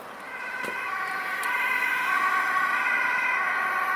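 Ambulance two-tone siren, alternating between a higher and a lower note, growing louder from about half a second in as the vehicle approaches, then holding steady.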